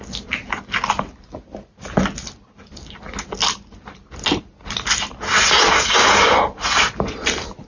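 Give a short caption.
Close-miked eating sounds: a man biting and chewing noodles, pickled cucumber and a sausage roll in pastry, with a quick run of small crisp clicks.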